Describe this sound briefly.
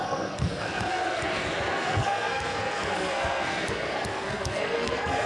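A basketball bouncing on a hardwood gym floor, irregular thumps, with voices calling out and echoing in the large gym.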